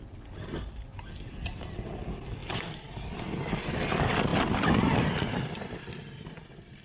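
Traxxas X-Maxx 8S RC monster truck driving through snow on paddle tires, its drivetrain running and the tires churning and throwing snow. It grows louder as the truck approaches, is loudest about four and a half seconds in as it passes close, then fades away.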